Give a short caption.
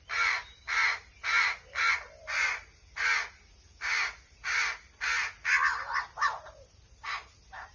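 A hungry crow cawing for food, loud and harsh.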